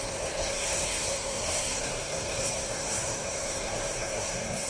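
Gravity-feed paint spray gun hissing as basecoat is sprayed, the hiss swelling with each pass, over a steady hum.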